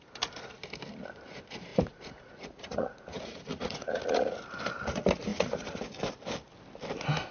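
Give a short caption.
Irregular knocks, scrapes and rustling of hands, a tape measure and a pencil working over plywood and rotten roof decking on a camper roof, as the rotten area is measured and marked out.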